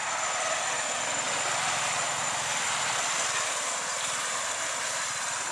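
Steady outdoor ambience: a broad hiss that swells slightly over the first second or two, with a constant thin, high-pitched insect whine running through it.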